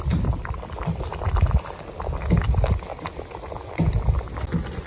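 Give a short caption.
Hōtō broth of root vegetables and shiitake boiling hard in a large black pot over a wood fire.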